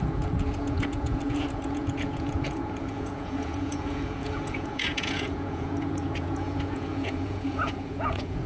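A dog whining, with a short sharp yelp about four and a half seconds in and two more brief whines near the end, over a steady low hum.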